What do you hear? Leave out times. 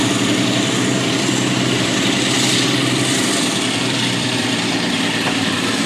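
Diesel locomotive engine worked hard under full power at the head of the train, heard from a carriage window.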